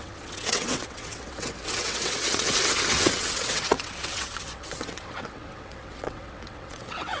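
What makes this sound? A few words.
packaging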